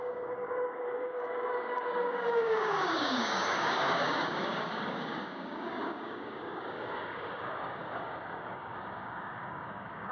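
A formation of Blue Angels F/A-18 Hornet jets flying low overhead. A steady jet whine falls sharply in pitch as they pass about three seconds in, the loudest point, then a broad jet roar slowly fades.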